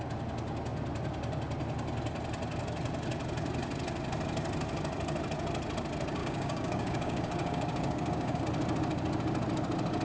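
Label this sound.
diesel locomotive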